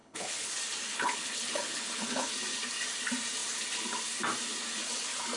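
A bathroom tap turned on just after the start and running steadily, with a few light knocks and clinks under the stream.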